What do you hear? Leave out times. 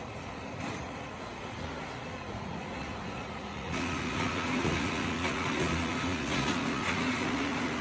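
Railway track tamper running steadily on the line, with a continuous machine drone and repeated metallic clanks.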